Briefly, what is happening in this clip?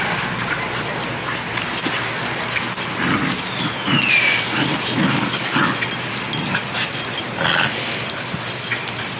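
A Great Dane and a Shetland sheepdog playing tug of war with a rope toy: scattered short dog sounds.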